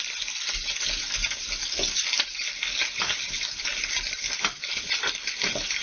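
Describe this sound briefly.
Chicken pieces, onions and garlic sizzling in hot oil in a frying pan, browning, with a wooden spoon stirring them and knocking and scraping against the pan now and then.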